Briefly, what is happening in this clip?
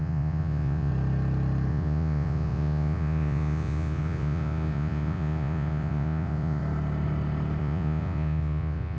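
Motor scooter engine running steadily at cruising speed, heard from the rider's seat with wind noise on the microphone.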